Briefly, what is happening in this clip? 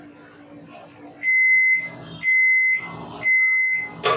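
Samsung microwave oven running with a low hum.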